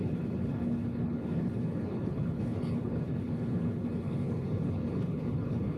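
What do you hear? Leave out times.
Airbus A320 jet engines and rushing air heard inside the cabin as the plane rolls along the runway.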